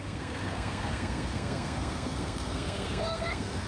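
Steady rush of running water from an artificial stream flowing down a shallow rocky channel and spilling onto a metal drain grate.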